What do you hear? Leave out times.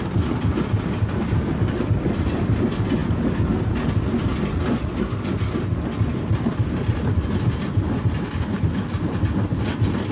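Jaw crusher crushing stone: a steady low rumble with a dense, rapid clatter of rocks knocking and breaking between the jaws.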